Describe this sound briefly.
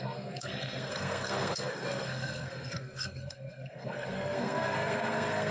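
A vehicle engine running over a steady low hum.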